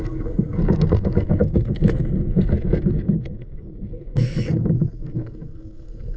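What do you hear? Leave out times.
Underwater sound through a dive camera's housing.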